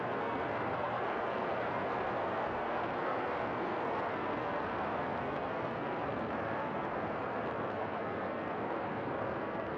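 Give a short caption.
Steady loud noise of the TrueLite Part 103 ultralight aircraft running.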